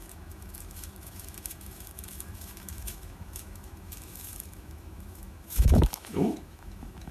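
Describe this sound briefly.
Budgerigar nibbling and tearing at a bundle of dried grass and seed heads, a faint scatter of small crackles and clicks.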